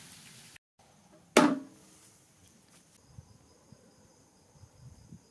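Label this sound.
cooking pot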